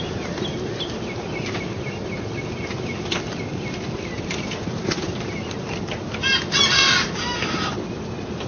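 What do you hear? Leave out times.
Serama bantam chickens.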